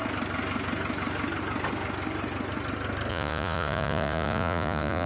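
Diesel tractor engine running steadily under heavy load, pulling a loaded trolley whose wheels are sunk in soft soil; its pitch shifts slightly about three and a half seconds in.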